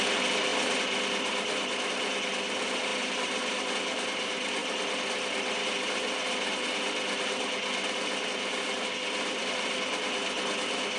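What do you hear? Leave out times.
Metal lathe running steadily with a whine.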